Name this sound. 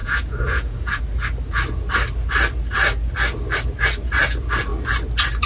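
safety razor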